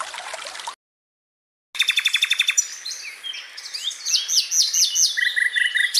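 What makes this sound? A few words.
robin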